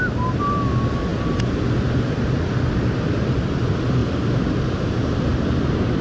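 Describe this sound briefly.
Steady rushing of water pouring through a dam's open spillway gates.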